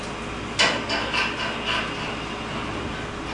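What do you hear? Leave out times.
Handheld angle grinder grinding steel.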